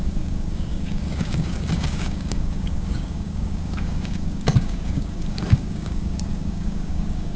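Whole spice-rubbed fish grilling on a wire rack over charcoal embers: scattered sharp crackles and pops of fat and coals over a steady low background.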